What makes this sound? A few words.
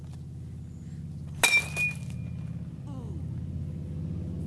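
bat impact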